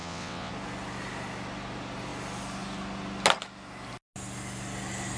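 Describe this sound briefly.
Steady low hum of running air-conditioning equipment.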